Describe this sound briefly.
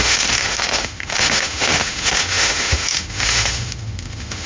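Bubble wrap crinkling and rustling in irregular crackles as it is cut and pulled off a boxed dish set and handled.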